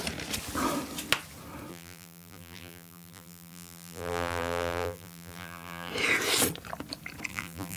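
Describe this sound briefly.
Close-miked eating sounds: wet chewing and smacking with many sharp mouth clicks as a spoonful of soft steamed egg is eaten.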